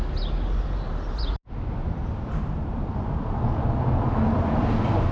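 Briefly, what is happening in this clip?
Steady outdoor ambient noise with a heavy low rumble.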